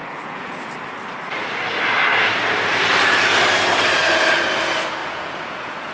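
A vehicle passing by: a rushing sound that swells from about one and a half seconds in and fades out about five seconds in, with a faint whine that drops a little in pitch as it goes. It sits over a steady background hum.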